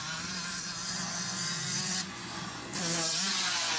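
Dirt bike engine revving up and down as the throttle is worked, its pitch rising and falling; it gets louder about three seconds in.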